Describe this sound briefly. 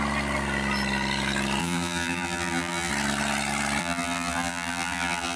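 Mahindra 265 DI tractor's three-cylinder diesel engine running steadily under load while pulling a disc harrow through dry soil, getting gradually louder as it comes closer.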